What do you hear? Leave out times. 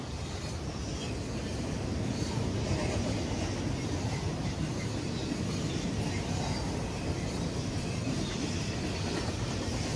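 Freight train cars rolling past close by.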